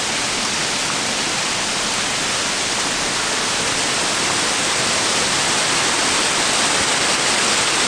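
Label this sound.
stream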